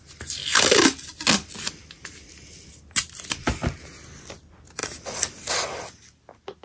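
Painter's tape being pulled and torn off the roll in several short rips, then pressed down by hand onto the cutting mat.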